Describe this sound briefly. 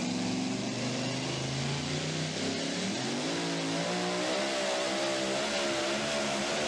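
Supercharged engine of a super modified two-wheel-drive pulling truck under load as it pulls the weight-transfer sled.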